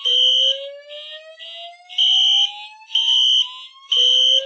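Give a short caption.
Fire alarm system in alarm, with several notification appliances sounding together.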